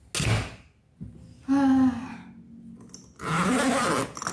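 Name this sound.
suitcase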